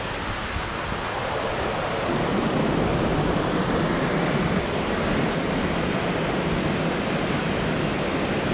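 Steady rushing of a waterfall and whitewater river: a broad, even noise that gets a little louder after about two seconds.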